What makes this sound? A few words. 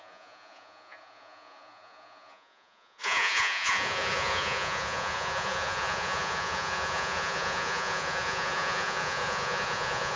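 motorcycle engine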